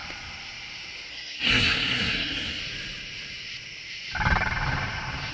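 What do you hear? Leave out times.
Loud roar-like growls in separate bursts.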